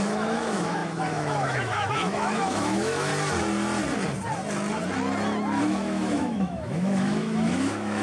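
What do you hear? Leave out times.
A Dodge Charger doing a burnout with its tyres spinning on pavement. The engine revs up and down over and over, over the hiss of the tyres.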